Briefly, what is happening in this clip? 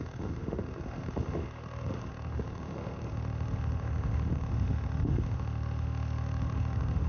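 Tractor diesel engine running steadily under load while pulling a tined cultivator through the soil, growing slowly louder as it approaches.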